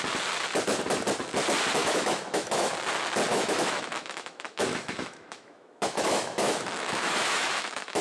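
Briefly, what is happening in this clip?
Fireworks bursting overhead.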